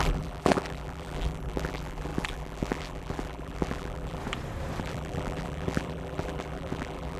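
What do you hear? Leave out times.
Footsteps on asphalt, walking at a steady pace.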